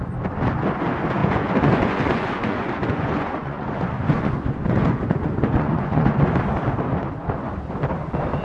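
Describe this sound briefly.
Loud, uneven rumbling rush of noise that swells and falls throughout.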